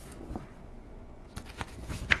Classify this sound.
Sound effects > Objects / House appliances